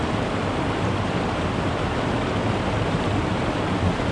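A steady, loud rushing noise with no separate events, heavy in the low end, cutting off suddenly at the end.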